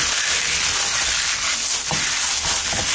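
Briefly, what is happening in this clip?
Clear disposable plastic glove crinkling and rustling as a hand mixes and rubs seasoning into raw eel chunks on a plate, with a few soft knocks.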